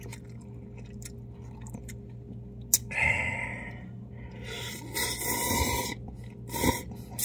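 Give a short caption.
A person slurping and chewing instant ramen noodles.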